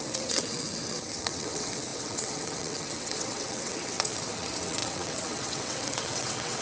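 Steady outdoor background noise with a few faint, scattered ticks, and no bird calls standing out.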